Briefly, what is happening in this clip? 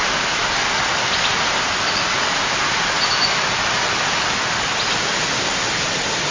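Waterfall: a steady rush of water falling over rock ledges and splashing into a pool, its sound shifting a few times between falls.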